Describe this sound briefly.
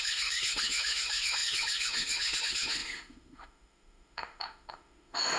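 Machined metal surfaces of a bearing carriage being scrubbed clean with quick rubbing strokes, a squeaky, scratchy rasp.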